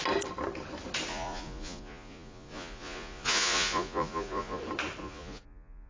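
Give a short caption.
Gamo Big Cat 1250 air rifle shots with pellets striking a metal paint tin lid.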